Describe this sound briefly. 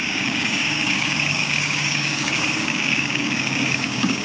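Self-serve car wash foam wand spraying foam onto a truck: a steady hiss over a low, even machine hum.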